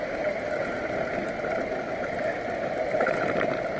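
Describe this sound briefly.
Steady riding noise from a small camera mounted on a moving bicycle, rolling along the road.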